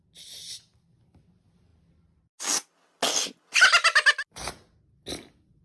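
A man screaming loudly in a shrill cry lasting about a second, among a few short noisy bursts.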